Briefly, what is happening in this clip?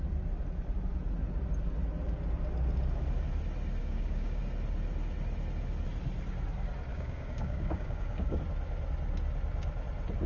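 Vehicle engine running with a steady low rumble.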